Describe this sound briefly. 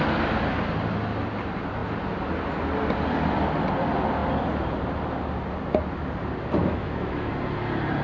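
Yamaha 15 hp outboard motor running, its speed rising and falling, with a few sharp knocks.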